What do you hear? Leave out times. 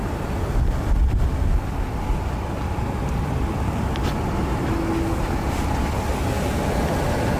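2016 Nissan Murano's 3.5-litre V6 idling: a steady low rumble with a faint even hum.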